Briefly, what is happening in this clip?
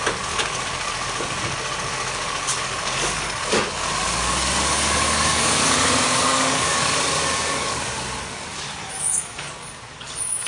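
Acco side-loader garbage truck's diesel engine running and revving up as the truck pulls away.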